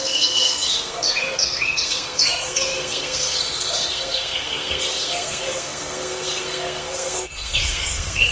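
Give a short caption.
A chorus of songbirds singing, with many overlapping chirps and trills.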